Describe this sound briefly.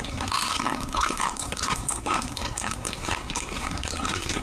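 Close-miked chewing of crunchy raw seafood sashimi (gizzard shad, spoon worm and abalone): a dense run of small crisp crunches and bites.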